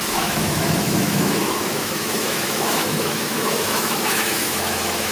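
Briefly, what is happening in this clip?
High-pressure car washer spraying a steady jet of water onto a car's body panels and wheel arch, a continuous hiss, with the machine's pump motor humming steadily underneath.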